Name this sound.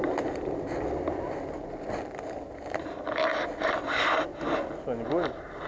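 dry leaves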